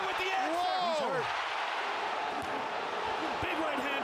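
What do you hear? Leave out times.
A large arena crowd roaring and yelling at a heavyweight boxing fight, with sharp thuds of punches landing in among the noise.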